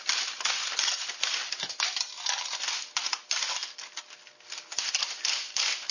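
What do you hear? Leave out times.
Broken plastic casing and foil shielding of a smashed Compaq Presario F500 laptop crackling, snapping and clinking as it is pried and pulled apart by hand. The sound is nearly continuous, with a few short pauses.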